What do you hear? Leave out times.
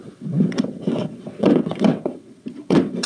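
Handling noise of small hard toys and the phone.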